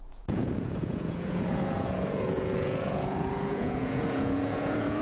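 A car engine running as a car drives along a road, with its pitch sliding slowly up and down; it starts suddenly about half a second in.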